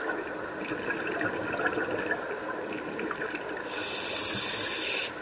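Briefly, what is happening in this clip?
A scuba diver breathing through a regulator heard underwater.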